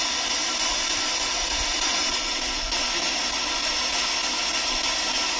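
A steady, even hiss with no distinct events, the background noise of a heavily amplified recording.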